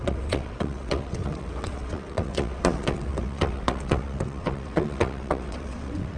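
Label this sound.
tapping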